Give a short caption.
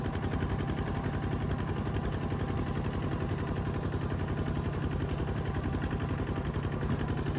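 Kubota ZT140 Plus two-wheel tractor's single-cylinder diesel engine running steadily with a rapid, even chugging as the tractor is driven.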